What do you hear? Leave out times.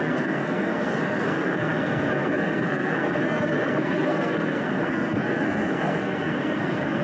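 Korail 351000-series subway train running through a tunnel, heard from inside the car: a steady rumble and rush of wheels on rail.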